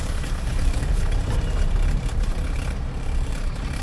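Steady low rumble of a car's engine and tyres, heard from inside the cabin as the car makes a tight turn in traffic.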